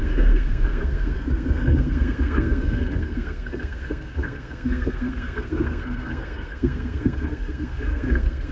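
Water washing and splashing along the hull of a small sailing boat, a Shrimper 19, under way under sail, with a low rumble of wind on the microphone and scattered small knocks.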